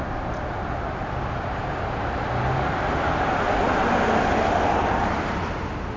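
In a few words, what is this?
car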